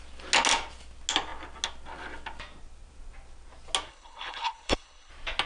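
Light, irregular taps of a small hammer and hand tools on metal knife parts held in a steel bench vise, roughly one or two taps a second with short pauses.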